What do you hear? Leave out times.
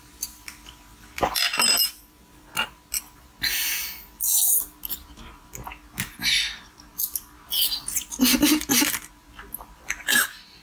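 Close-miked mouth sounds of eating jelly from a glass and from plastic syringes: wet sucking and chewing with sharp crackly bites at irregular intervals, over a faint steady hum.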